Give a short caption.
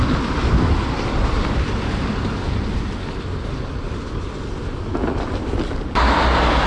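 Steady road-traffic noise.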